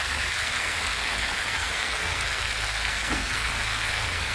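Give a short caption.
Muddy floodwater rushing and splashing in a steady stream over a dirt road.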